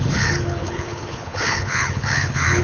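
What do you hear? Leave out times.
Crows cawing: one harsh caw.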